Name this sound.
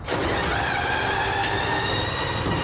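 cordless drill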